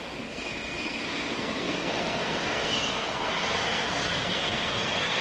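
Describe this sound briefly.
Hawker 850XP business jet's two turbofan engines spooling up to takeoff power.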